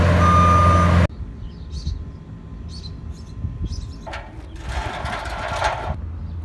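A self-propelled boom lift's reversing alarm beeping in long, evenly spaced pulses over its running engine, cutting off abruptly about a second in. It is followed by quieter outdoor background with faint clicks and a brief rush of noise.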